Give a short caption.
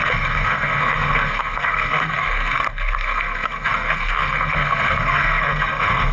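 Water rushing and splashing along the hull of a Laser sailing dinghy moving fast through chop, with wind buffeting the microphone: a steady loud hiss speckled with small spray hits.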